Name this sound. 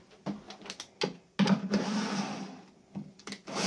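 cordless drill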